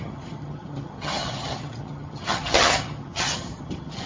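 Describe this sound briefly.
Sheepskin boots stomping and grinding on magazines on a concrete floor: the glossy pages crinkle and crunch in a string of short bursts.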